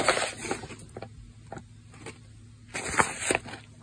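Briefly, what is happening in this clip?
Paper rustling and crinkling in irregular bursts as a paper sewing-pattern envelope is handled and turned over.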